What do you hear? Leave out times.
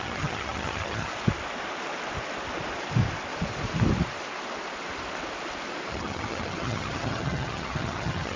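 Small moorland stream running steadily under a stone bridge, a constant rushing hiss of water over rocks.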